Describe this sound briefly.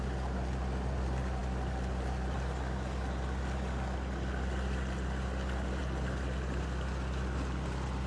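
Outboard motor of a small boat running steadily under way, with the wash of water around the hull.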